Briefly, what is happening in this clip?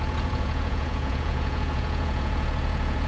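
Mercedes diesel engine of a 2006 Freightliner M2 service truck idling steadily with the PTO engaged, turning the hydraulic pump for the truck's Hiab 045 fold-up crane as the boom is worked.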